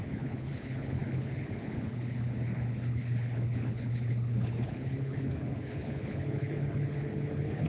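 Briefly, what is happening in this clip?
Boat's outboard motor running at speed while towing a tube.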